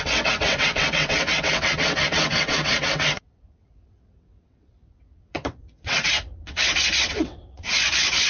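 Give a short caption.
A metal part of a Stanley bullnose plane rubbed back and forth on a sheet of abrasive paper in fast, even strokes, a rasping scrape: lapping the part flat.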